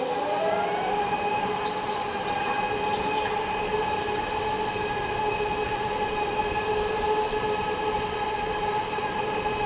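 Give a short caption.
Electric go-kart motor whining steadily at racing speed.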